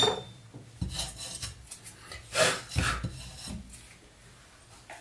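A sharp metallic clink, then a few slow, uneven hacksaw strokes cutting through a seized steel bolt that would not unscrew.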